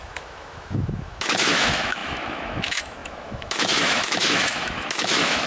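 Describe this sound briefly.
Sjögren 12-gauge inertia-action shotgun: a run of sharp metallic clicks as shells are loaded and the action is handled.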